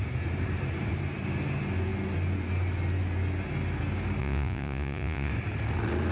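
Monster truck engine running with a loud, steady low note as the school-bus-bodied truck drives across the dirt arena floor.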